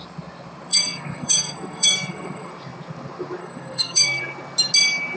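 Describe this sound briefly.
Antique minute repeater pocket watch striking the time on its gongs: a few light clicks from the mechanism.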